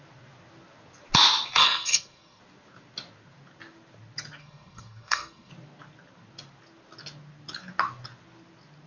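Chewing gum snapping and cracking in the mouth: two loud sharp cracks about a second in, then scattered quieter clicks and snaps.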